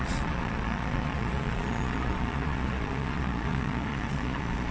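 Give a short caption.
Pittsburgh lock forming machine running steadily as a galvanized steel sheet is fed through its forming rollers.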